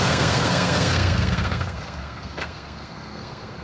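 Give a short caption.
Cummins inline-six turbo-diesel in a Dodge pickup, running just after start-up.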